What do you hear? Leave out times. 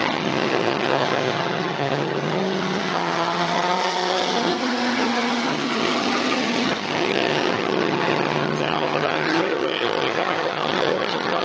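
A pack of super stock race cars running at racing speed on a short oval track. The engine note swells and rises in pitch.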